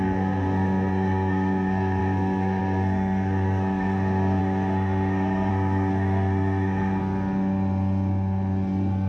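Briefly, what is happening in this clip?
HangKai 3.6 HP two-stroke gas outboard motor running steadily under way, pushing a kayak along, a loud drone holding an even pitch. The motor is new and still being broken in.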